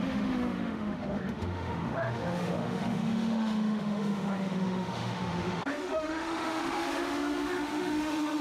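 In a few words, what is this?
race car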